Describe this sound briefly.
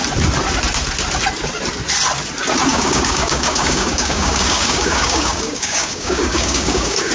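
Fancy pigeons cooing in their loft.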